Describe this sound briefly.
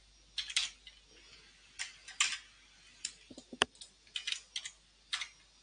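Typing on a computer keyboard: irregular single keystrokes and short runs of keys separated by pauses.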